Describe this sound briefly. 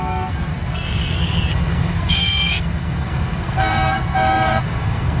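Several different car horns honking in turn, about eight honks: single blasts at different pitches.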